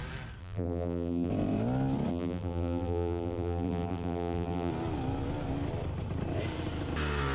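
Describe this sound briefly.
Enduro dirt bike engine heard from the rider's helmet camera, revving up and down with the throttle as the bike climbs and picks its way through woods. It comes in several cut-together stretches after a short, quieter intro sting.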